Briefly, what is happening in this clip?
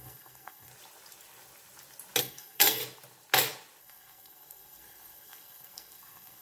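Flour-coated potato bomb frying in hot olive oil in a small stainless saucepan.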